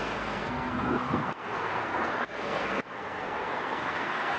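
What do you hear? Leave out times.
City traffic noise, a steady wash of passing road vehicles, heard in several segments that change abruptly from one to the next.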